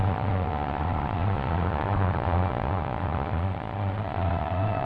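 Propeller aircraft's piston engine droning steadily in flight, a low throbbing hum with a faint wavering tone above it, heard on an old film soundtrack.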